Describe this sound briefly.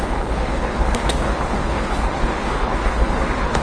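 Computer keyboard keys clicking at an irregular typing pace, over a loud steady low hum and hiss.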